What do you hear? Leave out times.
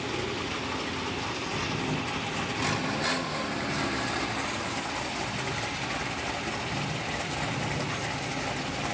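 Car engines idling and running, a steady mixed engine noise.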